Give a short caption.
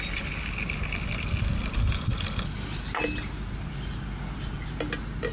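Clinks, taps and knocks of metal camp cooking gear being handled: a folding steel stove and a brass alcohol burner.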